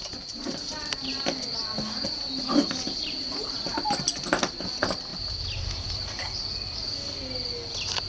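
Crickets trilling steadily in one high-pitched unbroken tone, with a few scattered light knocks and taps.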